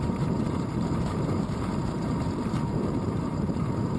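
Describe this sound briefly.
Wind buffeting the microphone of a handlebar-mounted action camera on a moving bicycle: a loud, steady rumble.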